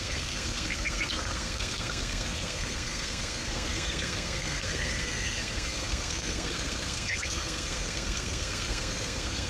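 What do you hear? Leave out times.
Garden pond water splashing and trickling steadily.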